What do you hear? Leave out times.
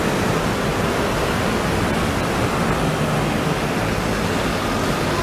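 Steady, even noise of traffic on a busy city road, starting abruptly and holding level throughout.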